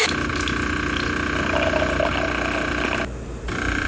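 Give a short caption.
Jura ENA 8 automatic espresso machine making a shot.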